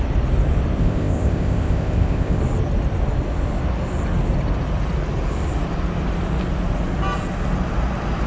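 Steady low rumble of jet engines running across the airfield, with a car coming close near the end and a brief beep about seven seconds in.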